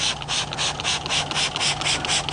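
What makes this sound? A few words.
spray bottle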